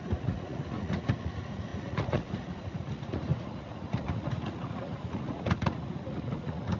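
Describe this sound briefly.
Miniature railway train running on its track: a steady low rumble of wheels on rail with irregularly spaced sharp clicks and knocks.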